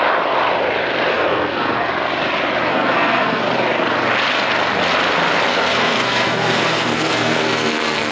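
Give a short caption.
B-25 Mitchell bomber's two Wright R-2600 Cyclone radial engines at takeoff power, the aircraft passing low overhead and climbing away. Loud and steady throughout, with the tone sweeping downward as it goes over.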